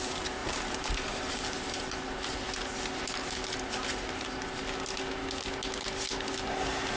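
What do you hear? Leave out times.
Clear plastic bag crinkling and crackling as a bagged jersey is handled and set aside.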